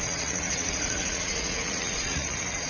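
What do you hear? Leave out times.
Steady, high-pitched insect chorus, continuous and evenly pulsing, over a low background rumble.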